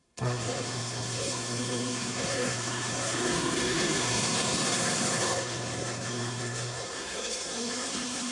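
Bandsaw switched on about half a second in and running, its blade cutting off a small nub of turned madrone held in a sled. The cut is loudest in the middle few seconds.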